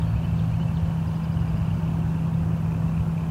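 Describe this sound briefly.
A steady low mechanical drone, like a distant engine running, holding one pitch throughout.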